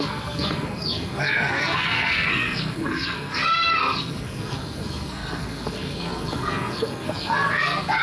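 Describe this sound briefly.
Domestic ducklings peeping: a long run of short, high, rapidly repeated peeps.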